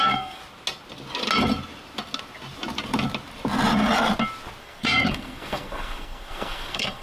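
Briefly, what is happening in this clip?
A long iron hook scraping around inside a clay earthen oven.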